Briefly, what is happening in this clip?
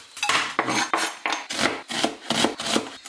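Kitchen knife chopping garlic and zucchini on a plastic cutting board.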